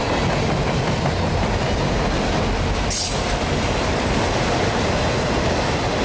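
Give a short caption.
Mixed freight cars (boxcars, tank cars, covered hoppers and autoracks) rolling past at track speed: a steady, loud noise of steel wheels running on the rails.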